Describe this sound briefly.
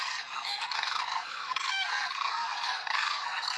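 A large flock of demoiselle cranes calling all together: a dense, unbroken chorus of overlapping calls, with a few brief lulls.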